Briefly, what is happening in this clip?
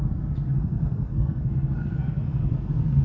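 An engine running steadily with an even low drone, starting just after a sudden cut.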